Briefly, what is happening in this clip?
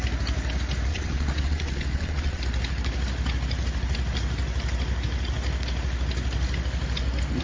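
A vintage stationary engine running steadily: an even low thrum with light ticking over it.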